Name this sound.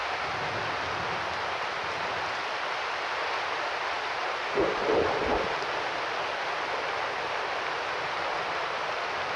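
rain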